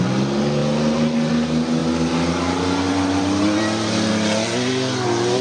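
Dirt-track race car engines accelerating hard off the start, the engine pitch climbing steadily for about five seconds, then rising and falling near the end as the driver lifts and gets back on the throttle.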